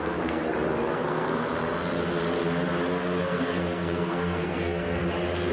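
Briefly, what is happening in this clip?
A heat of speedway motorcycles racing round the track.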